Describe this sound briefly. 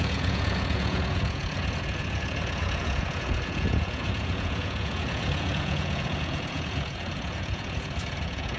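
Scania tractor unit's diesel engine running at low revs as the truck drives slowly past, through a side-exit exhaust pipe.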